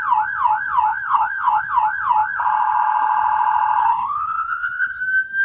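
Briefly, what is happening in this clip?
Siren cycling through its tones over and over: a long falling wail, a fast warbling yelp, a steady stretch.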